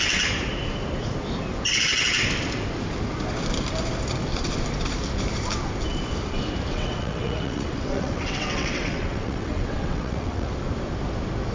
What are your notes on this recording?
A little quarrel between Crows and Magpies.